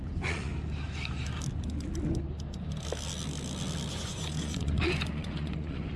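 Large spinning fishing reel whirring with fine rapid ticks for a second or two in the middle as line is wound in on a hooked fish, over a steady low rumble. Two short swishes come near the start and about five seconds in.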